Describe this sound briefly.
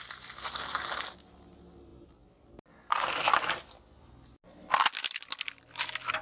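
A car tyre rolling over and crushing a series of objects, heard as about five separate crunching, crackling bursts.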